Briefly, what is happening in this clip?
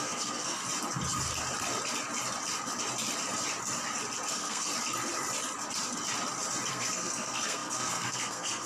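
Steady rushing hiss with faint, repeated snips of green vegetable stalks being cut on a bonti, a curved kitchen blade fixed upright on a floor board.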